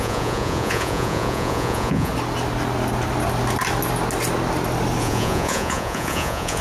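A dog nosing a large rubber ball along artificial turf: scattered light taps and knocks, with one louder thump about two seconds in, over a steady low hum.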